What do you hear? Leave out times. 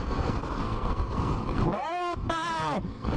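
Motorcycle riding at highway speed, with wind rushing over the microphone.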